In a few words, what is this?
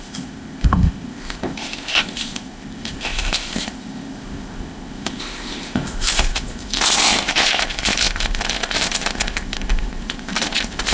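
plastic bag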